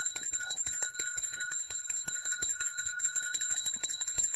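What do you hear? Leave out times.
A 2-inch golden semicircle-shaped Indian cow bell shaken rapidly and continuously.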